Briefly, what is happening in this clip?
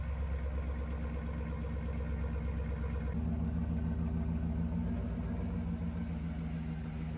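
2007 Chevrolet Silverado 1500's 4.8-litre Vortec V8 running, heard from behind at its dual tailpipes just after being started.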